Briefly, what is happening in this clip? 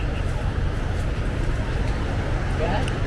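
Steady traffic noise on a busy city street.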